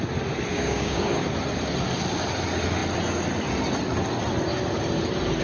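Heavy fuel tanker truck driving by on a road: a steady rumble of engine and tyre noise.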